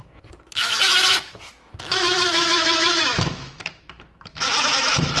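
Cordless drill-driver running in three short bursts, the middle one longest, driving the screws that fasten the Tesla Wall Connector's back plate to the wall.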